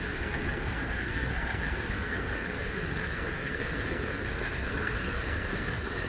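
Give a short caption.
Steady outdoor background noise: an even rushing hiss with a low rumble underneath, unchanging throughout.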